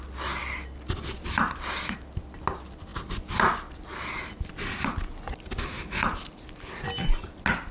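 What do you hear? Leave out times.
Chef's knife cutting a cucumber into chunks on a wooden cutting board.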